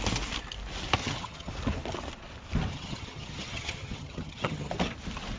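Gloved hands shifting junk around in a trash bin: rustling of bags and fabric, with scattered light knocks and clatters as items and a thin metal frame are moved.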